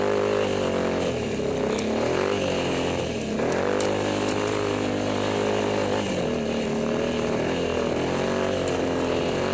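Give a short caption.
ATV engine revving up and down again and again while riding through deep snow.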